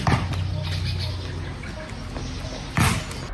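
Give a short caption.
Basketball bouncing on a concrete court.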